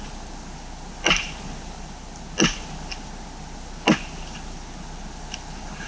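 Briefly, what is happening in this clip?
Fire axe chopping a frozen spruce log.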